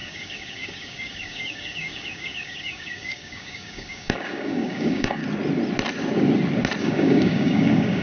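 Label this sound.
shotgun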